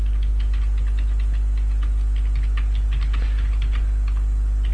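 Typing on a computer keyboard: a run of quick, irregular key clicks as a sentence is typed. A steady low electrical hum runs underneath.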